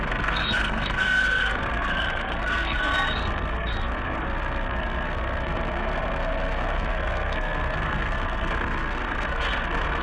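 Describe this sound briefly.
David Brown 770 Selectamatic's 2.4-litre three-cylinder diesel engine running steadily as the tractor drives with a mounted plough.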